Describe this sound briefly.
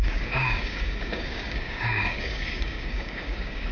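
Shallow river water sloshing and splashing around wading legs, over a low wind rumble on the microphone.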